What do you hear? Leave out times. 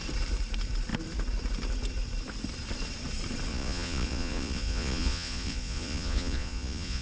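Wind buffeting a GoPro's microphone and the tyres of a hardtail mountain bike rolling fast over a dirt and rock trail on a descent: a steady, loud low rumble with tyre noise and scattered clicks and rattles from the bike.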